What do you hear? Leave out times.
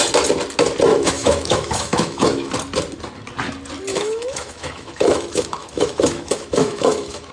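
Husky eating dry kibble from a stainless steel bowl: irregular crunching, with pieces clattering against the metal.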